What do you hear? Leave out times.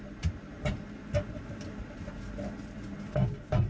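Sharp plastic clicks and knocks from a round ceiling light cover in a motorhome being handled and worked loose from its fitting. The taps come irregularly.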